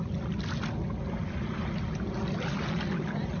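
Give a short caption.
Wind buffeting the microphone as a steady low rumble, over shallow water sloshing and splashing around a wading person.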